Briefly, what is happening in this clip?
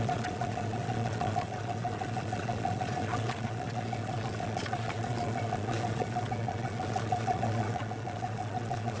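A ship's engine idling steadily: a constant low drone with a steady, slightly pulsing mid-pitched hum over it.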